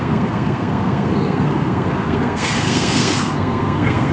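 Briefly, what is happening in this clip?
Semi-truck's diesel engine running at low speed while the tractor-trailer reverses, a steady low rumble.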